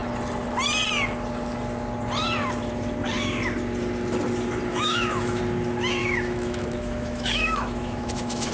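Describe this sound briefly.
Maine Coon kitten mewing repeatedly.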